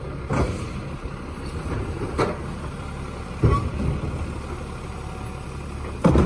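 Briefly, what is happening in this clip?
Automated side-loading garbage truck working at the curb: its diesel engine running and air brakes hissing, with a series of sharp bangs and clatters as the hydraulic arm grabs, lifts and empties the wheeled carts.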